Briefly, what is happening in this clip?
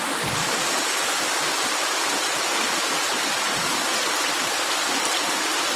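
Steady hiss of heavy rain falling on trees and vegetation, unchanging throughout.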